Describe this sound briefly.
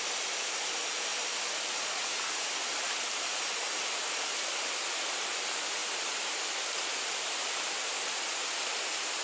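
Small waterfall pouring over rocks into a pool: a steady rush of water.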